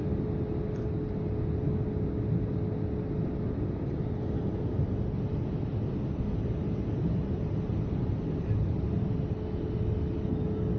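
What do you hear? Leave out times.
Steady drone of an airliner's jet engines and rushing air, heard inside the passenger cabin in flight, with a constant tone running through it.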